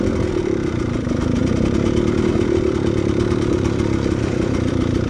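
Dirt bike engine running at steady low revs while riding over a rocky trail.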